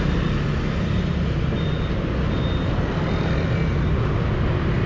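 Motorbike riding through city scooter traffic: a steady low rumble of engine and road noise.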